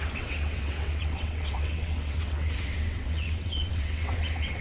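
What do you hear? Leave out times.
Chickens giving a few soft, brief clucks and chirps, with scattered short ticks, over a steady low hum.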